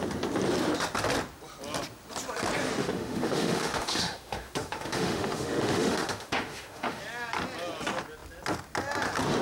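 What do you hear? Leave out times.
Skateboard riding a mini ramp: wheels rolling back and forth on the ramp surface, with many sharp clacks of trucks and board hitting the coping and deck.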